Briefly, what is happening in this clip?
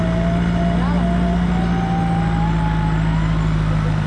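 Off-road 4x4's engine running under load as it crawls through deep mud.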